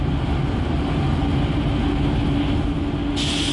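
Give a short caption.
Steady engine and road rumble inside a moving bus, with a constant droning hum.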